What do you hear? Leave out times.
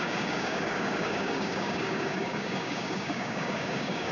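Freight train cars rolling past close by: the steady rattle and rumble of steel wheels running over the rails, with clickety-clack from the rail joints.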